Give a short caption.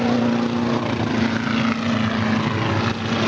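Chevrolet Chevette race cars' engines running hard together, several engine notes at once, slowly rising and falling as the pack goes around the track.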